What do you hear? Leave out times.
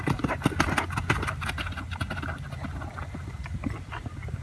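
Palomino horse's hoofbeats on the arena dirt as it canters past.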